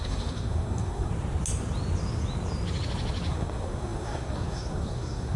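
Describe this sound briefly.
Small woodland birds chirping with short repeated high notes and little trills.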